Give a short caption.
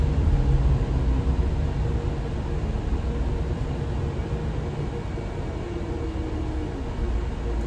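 Inside a MAN Lion's Intercity LE 13 diesel bus on the move: a steady low engine and road rumble.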